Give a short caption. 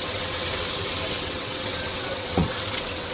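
Eggplant sticks sizzling gently in hot oil in a frying pan as they are turned with a silicone spatula.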